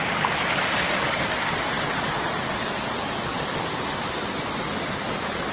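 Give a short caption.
Small waterfall pouring down a mossy bank and splashing into a pool.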